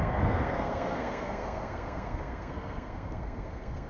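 Wind buffeting the microphone of a camera riding on a moving bicycle: a steady rush of noise that gradually eases off.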